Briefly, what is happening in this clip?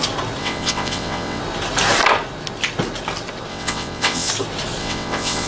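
Paper and a drawing pen being handled on a desk.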